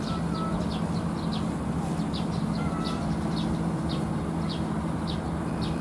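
A small bird repeating short, high chirps that slide downward, about two a second, over a steady background hum.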